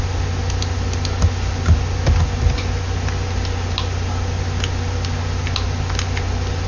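Scattered computer keyboard clicks, single irregular key presses such as a shortcut being typed, over a steady low hum.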